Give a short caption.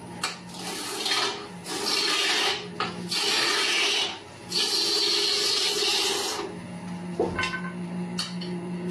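A turning tool cutting a spinning wood blank on a lathe: long cuts of scraping noise broken by brief pauses.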